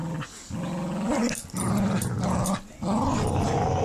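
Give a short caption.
Dogs play-growling during a game of tug-of-war with a toy: a string of low growls with short breaks between them.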